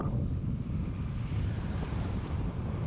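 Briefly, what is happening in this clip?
Airflow buffeting the microphone of a pole-held camera on a tandem paraglider in flight: a loud rushing wind noise that rises and falls, with a few light knocks.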